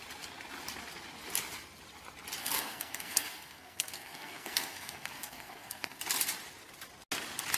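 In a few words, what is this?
vegetation rustling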